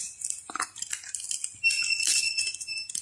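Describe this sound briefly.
Close-up chewing of flatbread, with soft crunches and scattered wet mouth clicks coming in irregular spurts.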